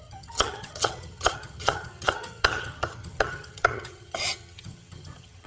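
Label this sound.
knife chopping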